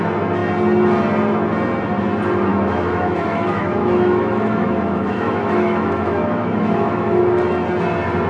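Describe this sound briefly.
The swinging bells of Notre-Dame de Paris cathedral rung together in full plenum, heard from inside the belfry: a dense, unbroken clangour of many overlapping bell strokes with long ringing tones and a deep hum beneath.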